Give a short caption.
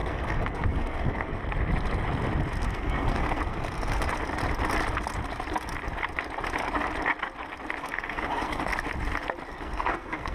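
Mountain bike rolling down rocky, loose singletrack: tyres crunching over stones and gravel, with a steady run of rattles and knocks from the bike over the rough ground.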